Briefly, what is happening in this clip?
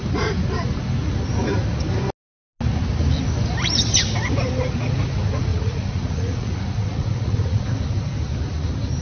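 Macaques calling.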